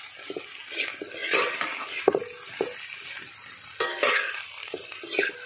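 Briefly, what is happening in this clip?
Mashed boiled potato and onions frying in oil in a kadai, sizzling, while a perforated steel skimmer stirs and turns them, scraping and clinking against the pan again and again.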